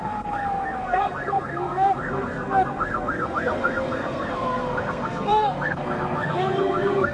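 Emergency sirens wailing. One is a fast yelp sweeping up and down several times a second, over a second, slower wail gliding up and down. These are typical of police cars converging on the stop.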